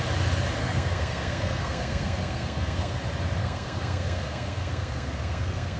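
Steady low diesel rumble of a KiHa 183 diesel railcar train pulling away.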